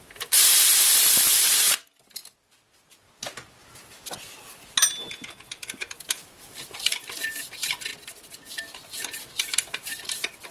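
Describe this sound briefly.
A ratchet wrench clicking in quick, irregular runs as bolts are worked, with metal tools clinking against the engine.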